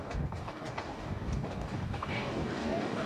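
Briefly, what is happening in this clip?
Electric interurban railcar running along the line.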